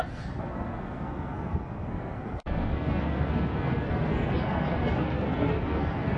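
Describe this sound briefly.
A steady wash of background noise with a brief voice.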